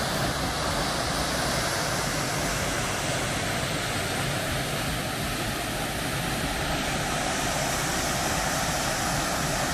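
Waterfall: a steady, even rush of falling water that starts suddenly and cuts off suddenly near the end.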